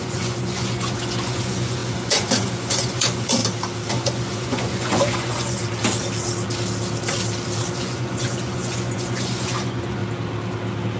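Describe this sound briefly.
Steady low hum and hiss from a stovetop where hamburger patties are cooking in a frying pan.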